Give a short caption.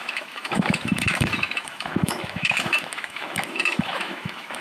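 Footsteps on a dirt trail with the metal hardware of zipline harnesses clinking and jingling irregularly as people walk.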